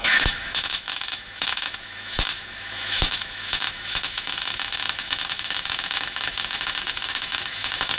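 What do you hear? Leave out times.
MIG welder arc running a bead on thin sheet steel, about 0.8 mm.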